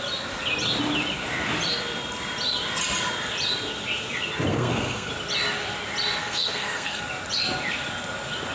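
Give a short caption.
Small birds chirping in short, high calls, scattered throughout.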